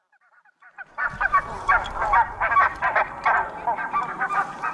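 Canada geese honking: many quick, overlapping honks, faint at first and loud from about a second in.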